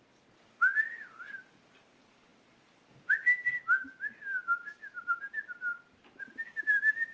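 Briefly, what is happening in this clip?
A person whistling at a dog.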